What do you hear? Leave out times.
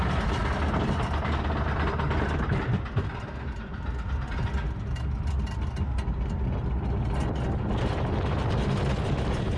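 Roller coaster train rolling out and climbing the lift hill.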